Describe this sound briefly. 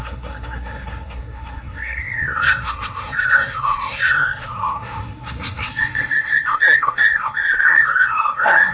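Black-throated laughingthrush singing: loud whistled phrases of sliding, rising and falling notes, repeated in bursts.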